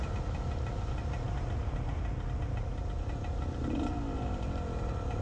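KTM SX125's two-stroke single-cylinder engine running while the bike is ridden along, the revs climbing again about three and a half seconds in. The owner says its carburettor needs adjusting.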